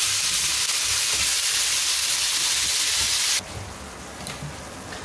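Minced meat frying in vegetable oil in a skillet, sizzling steadily as it browns. The sizzle cuts off abruptly about three and a half seconds in, leaving a faint background with a few light clicks.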